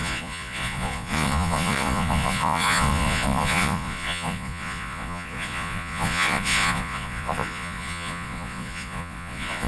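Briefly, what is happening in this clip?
Choppy water slapping and splashing against a kayak's bow as it moves through waves, with a low rumble of wind on the microphone.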